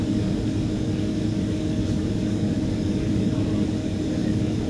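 Airliner cabin noise on the ground: a steady hum of the jet engines and cabin air system, carrying two steady tones, heard from inside the cabin.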